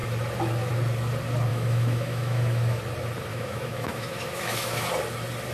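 Water poured from a steel tumbler into a pressure cooker of fried vegetables, a short splash about four and a half seconds in, just after a sharp metal clink. The water is being added to the sautéed vegetables for cooking pulao, under a low steady hum.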